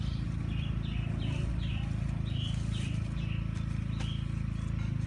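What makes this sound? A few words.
bird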